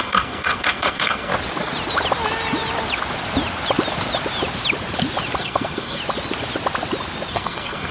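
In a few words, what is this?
tapping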